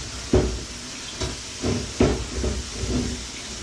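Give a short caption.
Dishes and pots clattering and knocking as they are handled at a kitchen sink, over a kitchen tap running steadily.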